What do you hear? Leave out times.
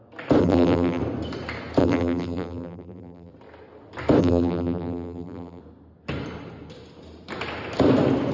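Foosball table in play.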